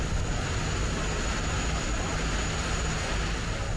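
Steady rushing background noise over a low rumble, with no distinct events.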